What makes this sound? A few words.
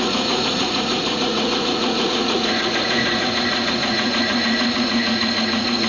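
band saw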